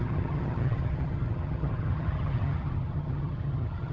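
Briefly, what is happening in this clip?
Car being driven, with a steady low engine and road rumble.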